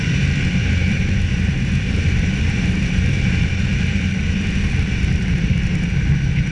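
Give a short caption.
Snowmobile engine running at steady trail speed, heard from on board the moving sled, its pitch shifting slightly now and then as the throttle changes, with track and wind noise.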